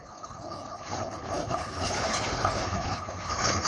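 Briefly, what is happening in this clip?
B2-class tram passing close by, its steel wheels rumbling and clacking over the intersection's track crossings.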